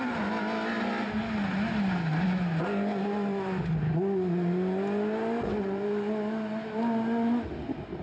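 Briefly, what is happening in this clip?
Rally car engines at racing revs on a twisty tarmac stage. A Citroën DS3 rally car holds a steady high note.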